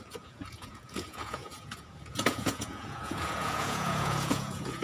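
Cardboard box and taped cardboard-wrapped parcels being handled on a wooden bench, giving short knocks and scrapes. From about halfway through, a steady engine hum swells up in the background and eases off near the end.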